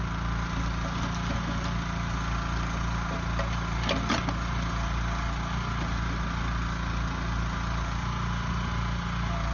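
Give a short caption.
Engine of a Kellfri ATV backhoe running steadily, powering the hydraulic digging arm as it scoops soil out of a pit.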